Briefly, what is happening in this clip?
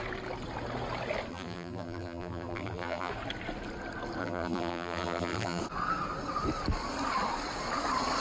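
1/10-scale RC crawler's 540 brushed motor whining, its pitch wavering with the throttle, as the tyres churn and splash through muddy floodwater. A couple of sharp knocks stand out.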